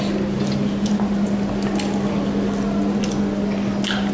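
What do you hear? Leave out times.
Close-miked wet eating sounds: lip-smacking, chewing and sticky squelches of fingers working rice and fish curry, with many small clicks.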